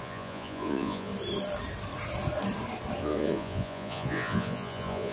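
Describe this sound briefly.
Feral pigeons cooing in soft low calls now and then, with faint high chirps of small birds over a steady low city hum.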